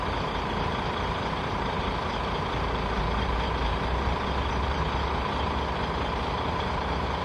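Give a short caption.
Class 67 diesel locomotive's EMD V12 two-stroke engine running.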